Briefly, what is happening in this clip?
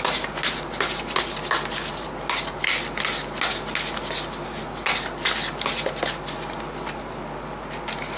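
A deck of tarot cards being shuffled by hand.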